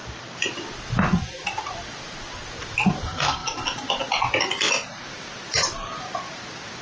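Computer keyboard typing: irregular, sharp key clicks in short runs for about five seconds, faint against a quiet background.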